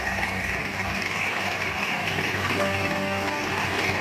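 Kubota rice combine harvester running steadily as it cuts and threshes standing rice, its engine and threshing drum making a continuous mechanical din.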